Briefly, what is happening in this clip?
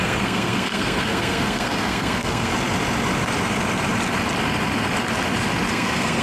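Steady background noise: a low hum under a hiss, with a few faint clicks.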